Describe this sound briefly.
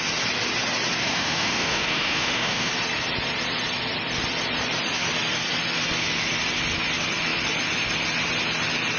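Sun Joe SPX3000 electric pressure washer spraying a steady high-pressure jet of water through its 15-degree nozzle onto concrete, with a faint steady motor hum underneath.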